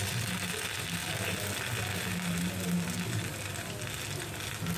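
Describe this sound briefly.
Egg paniyaram batter sizzling steadily in ghee in the wells of a paniyaram pan.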